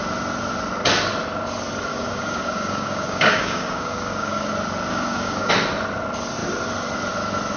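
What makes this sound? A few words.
swinging bowl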